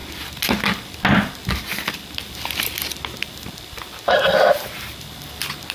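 Scissors cutting through a cardboard package card: a few sharp snips about a second in, then a short rustle of packaging about four seconds in and a few light clicks near the end.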